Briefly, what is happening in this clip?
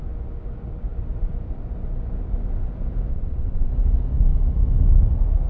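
Motorcycle engine accelerating.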